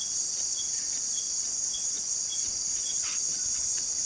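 Rainforest insect chorus: a steady, high-pitched shrill drone, with a short high note repeating a little under twice a second.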